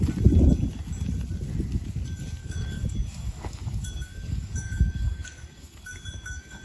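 Bells on a herd of grazing goats ringing on and off as the animals move, with a low rumble underneath that is loudest about half a second in.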